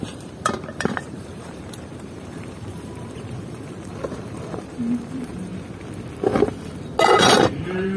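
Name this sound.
cow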